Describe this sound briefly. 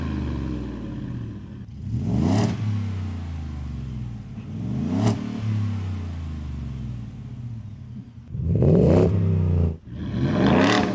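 Ford F-150 engine revved at standstill through aftermarket exhausts, in about nine short blips, each a quick rise and fall in pitch.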